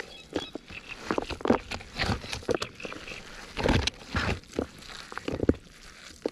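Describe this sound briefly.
Fishing gear being handled while setting up: irregular knocks, clicks and rustling.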